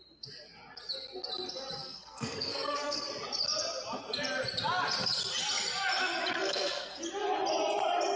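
A basketball dribbled on a hardwood gym floor, with sneaker squeaks and players and coaches shouting. It is loudest from about two and a half seconds in, and the noise dies down just before the end.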